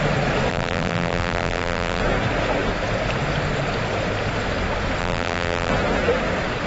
Vyšná Revúca, Liptovské Revúce, Slovakia - Revúca River
Recording of the river Revúca in winter time. Recorded in Liptovské Revúce.